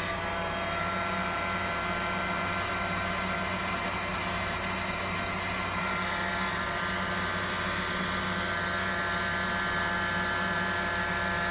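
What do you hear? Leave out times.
Electric heat gun blowing steadily, its fan running with a steady hum, as it heats a lead jig head for powder painting.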